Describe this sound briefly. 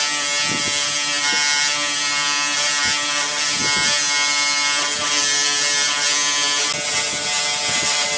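Handheld electric rotary tool spinning an abrasive disc on a long shaft against wood, a steady motor whine as it smooths the tabletop.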